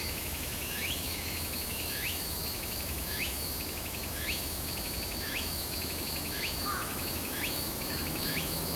Gaoraoping, Fuxing Dist., Taoyuan City - Mountain road
Mountain road, The sound of birds, Traffic sound, Zoom H2n MS+XY